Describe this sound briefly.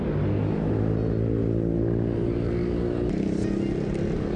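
Road traffic: motorcycle and car engines running close by, heard from a bicycle riding along a busy street, with a steady low rumble.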